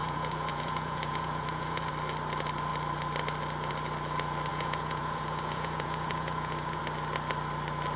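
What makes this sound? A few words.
welding arc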